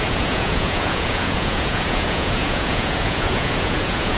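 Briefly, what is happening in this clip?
Steady, unchanging noise hiss spread evenly from low to high pitches: the noise bed of a subliminal affirmation recording.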